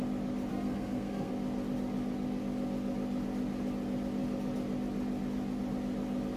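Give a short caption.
A steady machine hum at one low, fixed pitch that does not change.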